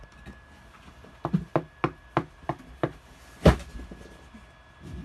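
Knocking on a wooden door: a run of about six sharp knocks, roughly three a second, then one louder bang about a second later.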